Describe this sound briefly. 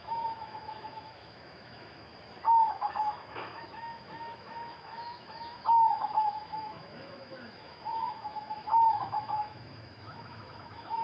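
Zebra dove (perkutut), silver colour variety, cooing.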